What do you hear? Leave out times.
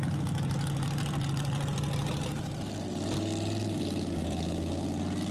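Lifted mud bog trucks' engines revving hard through a mud pit, the pitch climbing and dropping with the throttle.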